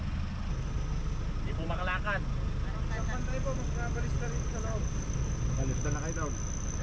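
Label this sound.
vehicle engine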